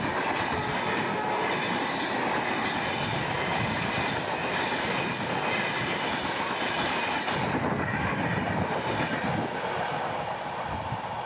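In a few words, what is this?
train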